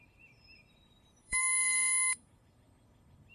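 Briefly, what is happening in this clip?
Outdoor ambience with birds chirping in short repeated trills.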